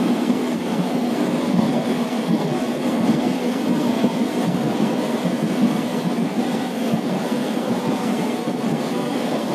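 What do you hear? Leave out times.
Indian Railways express passenger coach running at speed, heard from inside: a steady rumble of wheels on rail and coach body, with a constant low hum under it.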